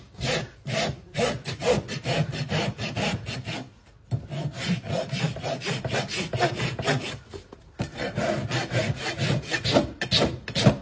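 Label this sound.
hoof rasp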